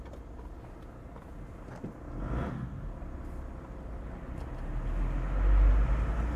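Toyota Land Cruiser 100's 1HD-FTE straight-six turbo-diesel engine and road noise heard from inside the cabin while driving, a steady low rumble that swells in loudness about five seconds in.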